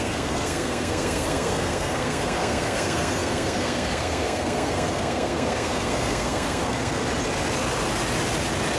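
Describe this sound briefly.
Freight train of bi-level autorack cars rolling past close by: a steady rumble and clatter of steel wheels over the rail joints, with now and then a brief high wheel squeal.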